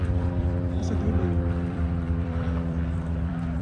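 A steady engine drone holding one pitch throughout, over a low rumble.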